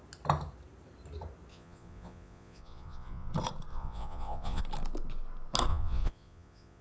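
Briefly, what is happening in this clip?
Small glass clip-top jars being filled and sealed: a spoon scrapes the pot, glass clinks, and the wire-bail lids click shut one after another.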